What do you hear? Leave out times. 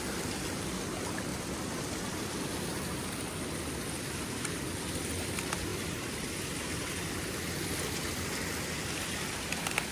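Steady rush of moving water.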